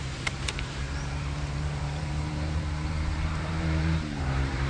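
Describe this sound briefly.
An engine running steadily.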